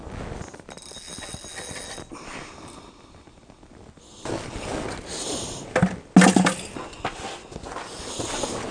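Ice-fishing rod and reel being handled: a brief thin reel whine early on, then boots scuffing and crunching on packed snow with a sharp knock about six and a half seconds in.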